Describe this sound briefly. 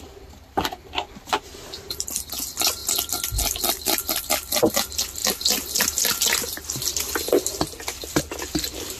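Green pine multipurpose cleaner poured from its bottle over a sponge in a metal bowl: a steady trickle and splash of liquid with many small popping bubbles.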